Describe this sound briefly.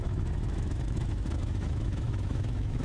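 A snorkelled mud ATV engine idles along with other ATVs and side-by-sides idling nearby.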